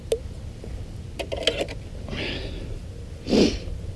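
A few sharp clicks and short rustles of gear being handled, over a steady low hum.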